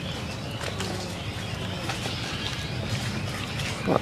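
Footsteps of several people walking on a dry, leaf-strewn dirt path: irregular soft crunches and taps.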